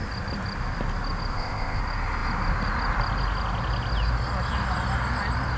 Schloßprunn, Riedenburg, Deutschland - An der Burg Prunn
Stimmen. Grillen zirpen. Aussenaufnahme.
Riedenburg, Germany